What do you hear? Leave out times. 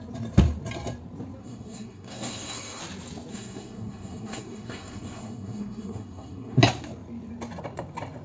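Metal clinks and knocks as a metal light fixture is handled and taken apart.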